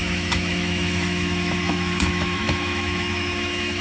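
A few light clicks and knocks as the 3D-printed plastic parts of a robot neck gearbox are handled and fitted back together, over a steady low hum; the sharpest knock comes right at the end.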